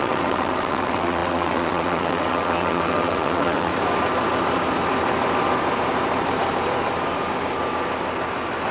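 Tractor engine idling steadily, with a faint high whine over the running.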